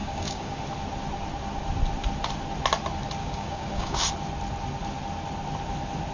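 Plastic cat track toy clicking and rattling as a kitten bats at the ball inside it and the spring wand: a few sharp clicks, the loudest about three and four seconds in, over a steady faint hum.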